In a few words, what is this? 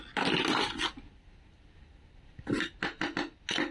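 toy cutting set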